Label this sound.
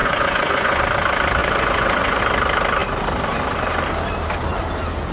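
car engine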